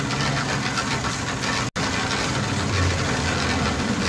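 An engine running steadily at idle, with a brief dropout in the sound just before two seconds in.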